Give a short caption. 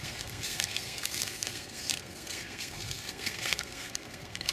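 Japanese apple bags (paper fruit-protection bags) crinkling and rustling as hands work them off apples on the tree.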